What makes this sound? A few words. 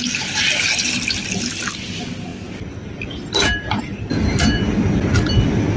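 tap water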